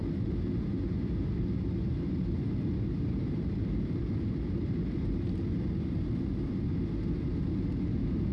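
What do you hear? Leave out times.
Steady low roar of jet airliner cabin noise, engines and rushing air, on final approach, heard from inside the passenger cabin. A faint steady high tone rides over it.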